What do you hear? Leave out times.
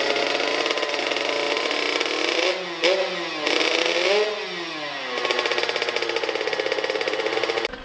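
Two-stroke dirt bike engine, first running close by with a few quick rises and falls in revs.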